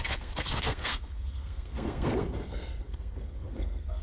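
Handling noise of scraping and rustling as a freshly glued inch-and-a-half PVC pipe is pushed into its fitting on a sump pump and held. A burst of quick strokes comes in the first second, then fainter rubbing.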